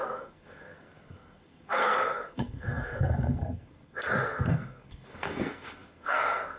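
A young man breathing hard in a string of gasping breaths, with a low bump of movement on the bed about three seconds in. A sharp click just after four seconds is the bedside lamp being switched off.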